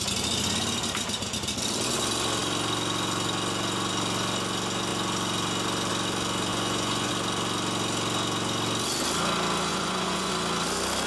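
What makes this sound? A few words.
lawn mower engine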